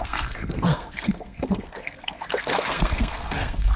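Water splashing and sloshing as a large snapping turtle thrashes at the surface and is hauled up out of the river by its tail, with irregular splashes and water streaming off it. A low rumble runs underneath from a moment in.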